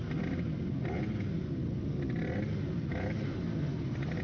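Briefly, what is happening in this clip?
Race minibike engines idling on a start grid.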